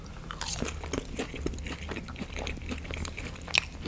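Close-miked chewing of french fries: soft crunching and small wet mouth clicks, with one sharper click near the end.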